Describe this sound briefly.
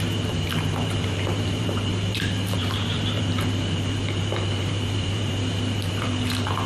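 A person peeling and eating small ripe bananas.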